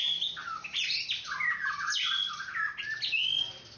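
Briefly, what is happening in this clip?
A caged songbird singing continuously: a long, varied run of whistled phrases, chirps and warbles.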